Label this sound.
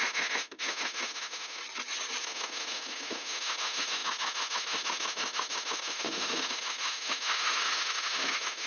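wire wool scrubbing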